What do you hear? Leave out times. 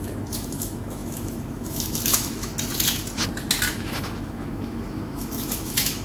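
Foil wrapper of a Kinder Surprise chocolate egg crinkling and rustling as it is peeled off by hand, in short irregular bursts over a faint low hum.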